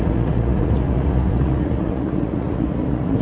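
Scania 113 truck's diesel engine running on the highway, heard from inside the cab as a steady drone with a low hum and road noise; the deepest rumble eases slightly a little past halfway.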